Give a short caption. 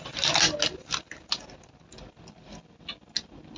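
Adhesive tape being pulled off its roll in short faint crackling rasps and wrapped around a pack of lithium-ion cells, with light handling clicks.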